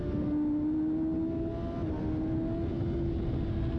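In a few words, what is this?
motorcycle engine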